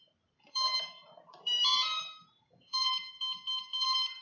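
Brushless quadcopter motor beeping out the ESC calibration tones: a short beep, a rising note, then four quick beeps near the end. The tones confirm that the ESC has taken in its throttle range and is calibrated.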